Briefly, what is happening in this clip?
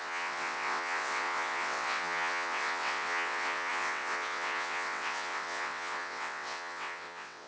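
Audience applauding.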